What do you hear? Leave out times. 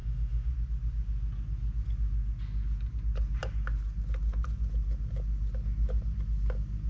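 A steady low rumble, with scattered light clicks and taps as a screwdriver takes out the screws of the original MAP sensor on a Subaru intake manifold.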